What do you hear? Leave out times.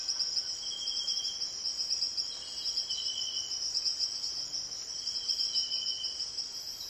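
Chorus of insects such as crickets: a dense, steady high trill.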